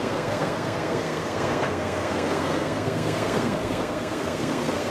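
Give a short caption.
Rough, churning inlet water and surf, with the drone of boat engines running through the chop.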